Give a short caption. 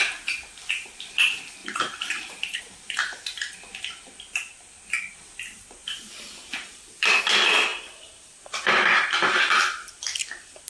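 A child pretend-eating plastic toy French fries, with faint scattered clicks and small mouth sounds.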